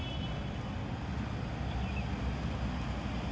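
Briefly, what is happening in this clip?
Street traffic on a narrow city street: car engines running with a low hum.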